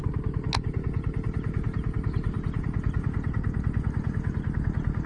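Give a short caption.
A small engine running steadily with an even, rapid chug.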